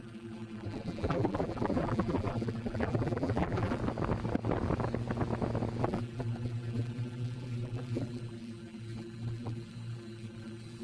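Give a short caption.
Camera drone's motors and propellers humming steadily in flight: one steady pitched hum with several overtones.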